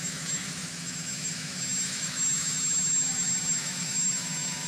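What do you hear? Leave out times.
Marine One helicopter's turbine engines running on the ground: a steady high whine over a broad rushing hiss, with a low hum beneath.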